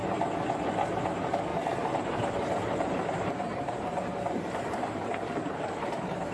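Fishing boat's engine running steadily: a dense, even rumble with a few steady hum tones.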